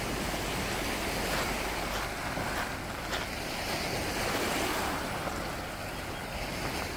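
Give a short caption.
Small Baltic Sea waves breaking and washing up onto a sandy beach.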